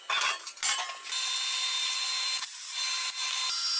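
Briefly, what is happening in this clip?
Irregular metal clinks and knocks from hand work on the steel body of a gas-cylinder barbecue.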